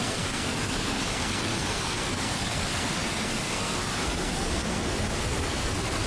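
Waterfall pouring over rocks into a fast mountain stream: a loud, steady rush of water.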